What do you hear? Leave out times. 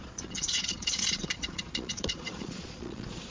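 Domestic cat purring steadily and softly, with brief rustles now and then.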